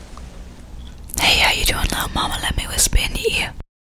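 A woman whispering softly and close to a microphone for about two seconds, starting a little over a second in, with one sharp click near the end. The sound cuts off abruptly just before the end.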